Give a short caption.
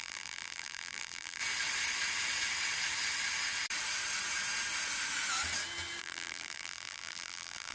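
WORX WX240 mini electric screwdriver's small motor and gearbox running under load, turning a drill bit into a square steel tube.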